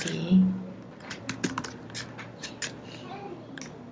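Computer keyboard being typed on: an irregular run of separate key clicks.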